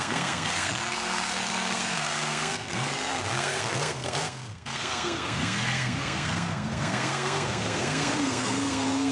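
Engine of an off-road racing vehicle revving hard, its pitch rising and falling over and over. The sound breaks briefly a little before halfway, and the revs are held high for about a second near the end.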